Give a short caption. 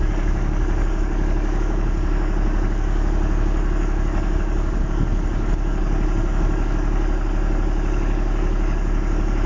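Engine of a 45-foot JLG articulating boom lift running steadily at an even speed.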